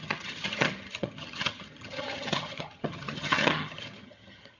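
Plastic packaging crinkling and rustling as it is handled and pulled open, with many sharp crackles and a louder rustle about three and a half seconds in.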